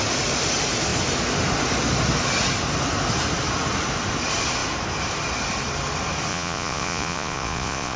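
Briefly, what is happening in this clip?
Freight train rolling on the rails with steady wheel and running noise.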